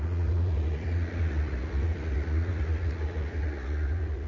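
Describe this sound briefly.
Red passenger train passing close by on the rails.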